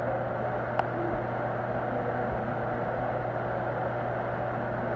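A steady low mechanical hum over an even background noise, with one sharp click about a second in.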